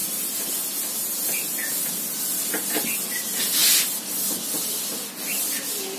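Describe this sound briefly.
Board duster rubbing across a chalkboard, wiping off chalk writing in long strokes.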